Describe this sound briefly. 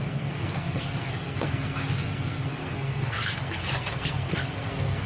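Handling noises on a workbench.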